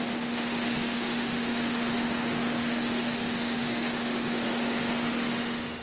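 Steady hiss and hum of factory equipment, such as ventilation, on an assembly floor: an even, bright hiss over a single steady low hum, with no distinct knocks or clicks. It fades out about five and a half seconds in.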